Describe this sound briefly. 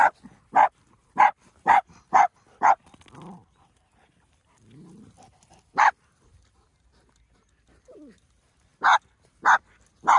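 Miniature dachshund barking in play at a much larger dog.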